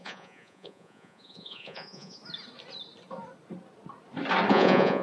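Birds chirping with short, high whistled calls, some gently falling. About four and a half seconds in, a brief, louder rush of noise lasting under a second covers them.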